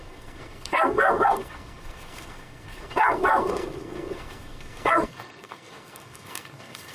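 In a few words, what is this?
dog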